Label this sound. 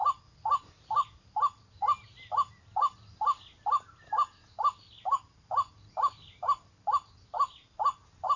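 waterhen call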